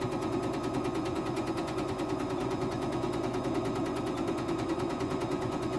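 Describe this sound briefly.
CNY E960 computerised sewing and embroidery machine in sewing mode, stitching a decorative pattern at a fast, steady rate.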